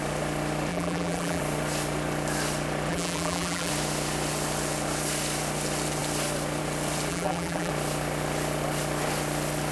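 Steady engine drone of a fire truck running its pump to supply the hose lines, holding one even pitch, with a rushing hiss over it.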